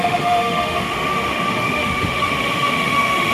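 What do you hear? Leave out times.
Nishitetsu electric train at a station platform.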